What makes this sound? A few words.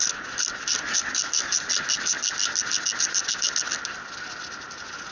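ratchet wrench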